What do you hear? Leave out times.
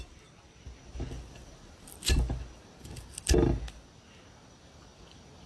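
Cucumber and hand knocking against a ceramic plate while the cucumber is pressed and broken into pieces on it.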